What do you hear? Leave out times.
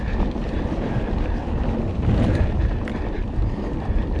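Wind rushing over the camera microphone and mountain bike tyres rolling on a trail during a fast descent, with a dense low rumble and scattered knocks and rattles from the bike over bumps.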